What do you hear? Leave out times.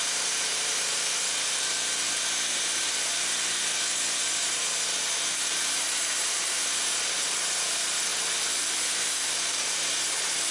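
Small off-road vehicle engine running steadily at a constant speed, with no change in pitch or level.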